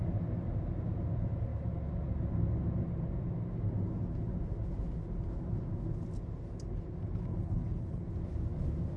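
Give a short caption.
Maruti Suzuki Baleno heard from inside the cabin while driving: a steady low rumble of engine and road noise, its engine note drifting slowly.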